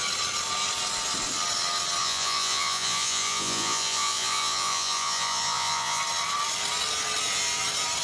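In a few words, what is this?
power tool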